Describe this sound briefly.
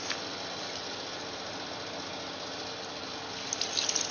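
Water dripping and splashing into a plastic tub as wet socks and underwear are wrung out by hand.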